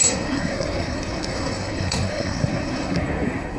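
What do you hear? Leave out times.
Framelock folding knife being handled: the blade snapping open and shut against its detent and lock, about half a dozen sharp metallic clicks spread out.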